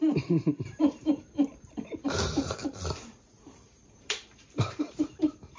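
A woman laughing in quick repeated "ha-ha" bursts, with a short rushing noise about halfway through and another short run of laughter near the end.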